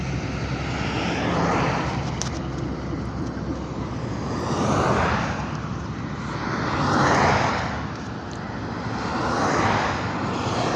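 Highway traffic going past close by: tyre and engine noise swells and fades five times as vehicles pass one after another, over a steady low road rumble.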